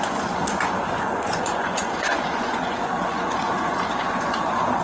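A large building fire burning with a steady rushing noise and a few sharp pops, the loudest a quick double pop about two seconds in.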